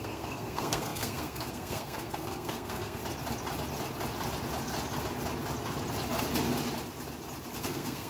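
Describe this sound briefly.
A 15 kg top-loading washing machine on its spin cycle, the empty basket whirling at speed with a steady rumble and rattle.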